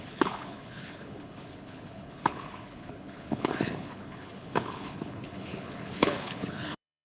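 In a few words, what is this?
tennis ball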